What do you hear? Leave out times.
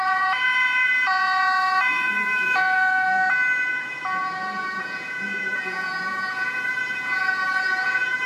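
Dutch emergency-vehicle two-tone (hi-lo) sirens alternating steadily as an ambulance drives past on a priority run.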